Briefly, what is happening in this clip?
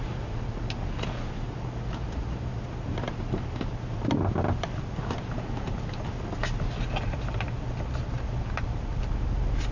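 Origami paper crinkling and rustling between the fingers as it is folded and creased, in many small scattered clicks.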